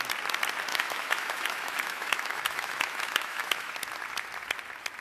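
An audience applauding, many hands clapping at once, dying away near the end.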